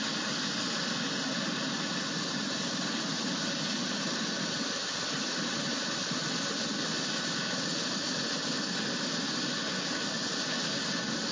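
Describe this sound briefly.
Helicopter's turbine engine running steadily on the pad: an even rush with a faint whine over it and no change in level.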